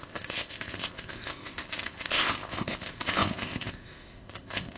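A trading-card pack's wrapper being torn open and crinkled by hand: a run of crackling rips and rustles that dies down about three and a half seconds in.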